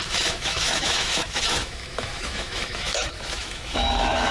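Light rubbing and clicking of a shop rag and hand tools on a metal lathe. About a second before the end, the benchtop mini lathe's motor starts and spins up with a rising whine.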